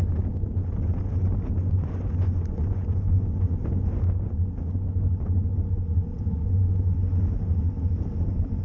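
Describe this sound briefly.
Wind buffeting the microphone of a camera riding along on a bicycle in a road race, over a steady low rumble, with faint light ticks here and there.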